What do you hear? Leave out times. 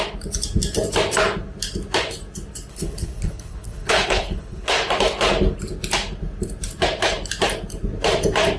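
Two steel spatulas tapping, chopping and scraping on a frozen steel cold plate as banana is chopped into a rolled ice cream base.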